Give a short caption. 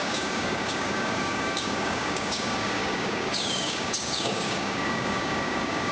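Automatic rice bagging machine running.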